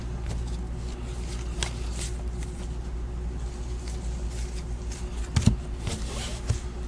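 Trading cards being handled and sorted by hand: faint scattered clicks, slides and taps of card stock, with a soft knock about five and a half seconds in, over a steady low hum.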